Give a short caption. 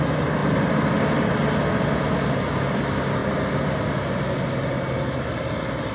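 Rosenbauer Panther airport crash tender's diesel engine running as the truck drives off.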